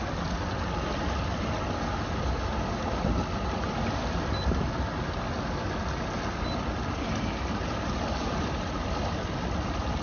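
Bass boat running across the water: a steady low rush of outboard engine, wind and water.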